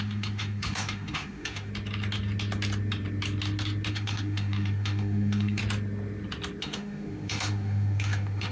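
Computer keyboard typing: an irregular run of quick, faint key clicks over a steady low hum.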